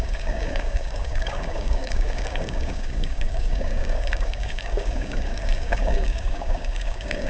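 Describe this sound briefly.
Water heard from underwater.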